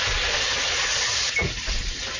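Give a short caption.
Bacon frying in a Dutch oven, stirred.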